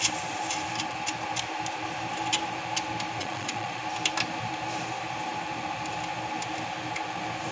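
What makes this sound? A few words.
screwdriver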